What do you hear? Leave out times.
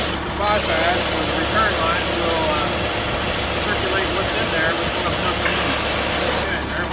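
Steady mechanical drone of a diesel truck idling while a homemade transfer pump, built from a small-block Chevrolet oil pump, pumps used engine oil mixed with fuel from a bucket through a filter into the truck.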